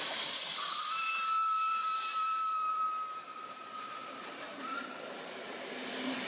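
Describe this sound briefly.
Steam locomotive passing with its train of wooden passenger carriages.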